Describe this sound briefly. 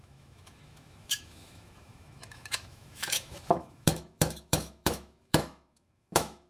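Ball-peen hammer striking heavy steel wire on a wooden workbench.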